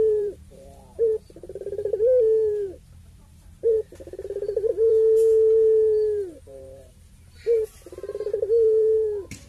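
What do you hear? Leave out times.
Puter pelung, a long-voiced Barbary dove, cooing over and over: each call opens with a short quick note and runs into a long drawn-out coo.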